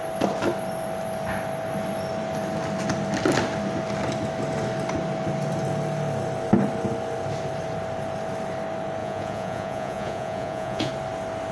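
Steady background hum with a constant mid-pitched tone over a low rumble, broken by a handful of short light clicks.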